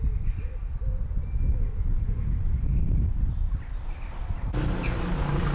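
Wind rumbling on the microphone, loud and gusty, with faint bird calls behind it. About four and a half seconds in, the sound changes abruptly to a steadier hum with more hiss.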